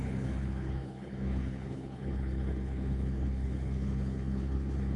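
Outboard motor of an inflatable dinghy running under way with a steady low engine note. The note dips briefly about a second in, then picks back up.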